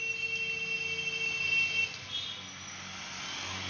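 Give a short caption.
Road traffic.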